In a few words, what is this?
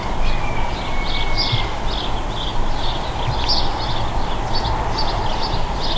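bird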